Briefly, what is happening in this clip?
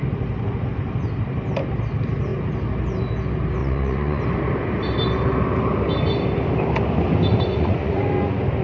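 Motorcycle on the move: steady engine, wind and road noise.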